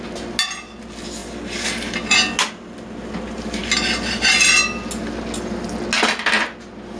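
Metal tongs clinking and scraping against a toaster oven's wire rack and small cast iron plate as a roasting red bell pepper is turned, with several sharp clinks.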